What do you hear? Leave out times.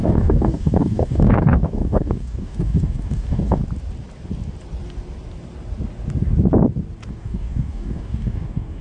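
Wind buffeting the camera microphone in irregular gusts.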